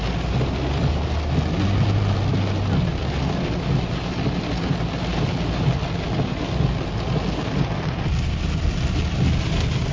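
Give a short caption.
Heavy rain drumming on a car's roof and windshield, heard from inside the cabin as a steady hiss over a low rumble from the moving car.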